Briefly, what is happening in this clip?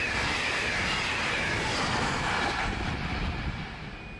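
A train passing through the station.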